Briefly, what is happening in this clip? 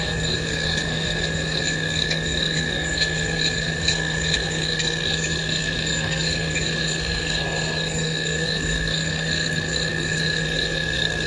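Night chorus of frogs and insects at a waterhole: a steady ringing trill and a fast, even pulsing call carry on throughout over a low steady hum.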